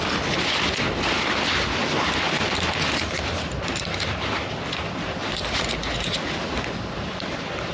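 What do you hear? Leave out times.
Nylon fabric of an insulated hammock quilt rustling as it is handled.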